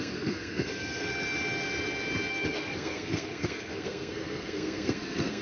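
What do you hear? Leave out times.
Pakistan Railways passenger coaches rolling past at close range: a steady low rumble with rapid wheel clicks over the rail joints.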